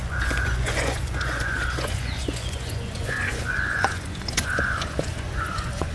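Crows cawing in a series of short, harsh calls about a second apart, over a steady low rumble, with a few sharp clicks around the middle.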